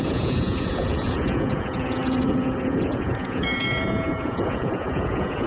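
Kobelco SK250 hydraulic crawler excavator working its bucket through a pile of soil: a steady, heavy diesel engine rumble under load, with a brief whine about three and a half seconds in.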